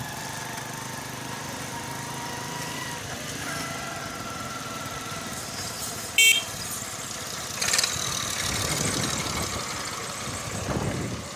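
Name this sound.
motorcycle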